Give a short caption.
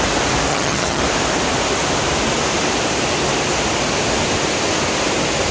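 Fast-flowing mountain creek rushing over rocks: a steady whitewater rush.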